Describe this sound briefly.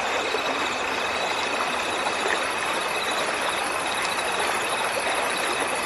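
Steady flowing-water ambience like a running stream, unchanging throughout, with a thin constant high tone over it.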